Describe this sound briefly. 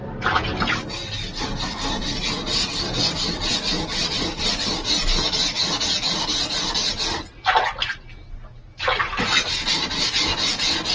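Steel kitchen-knife blade being hand-sharpened on a whetstone for its final edge: rapid back-and-forth scraping strokes in four runs, with short pauses between.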